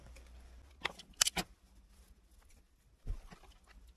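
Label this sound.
wire stripper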